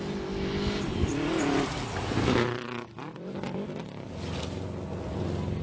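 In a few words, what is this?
rally car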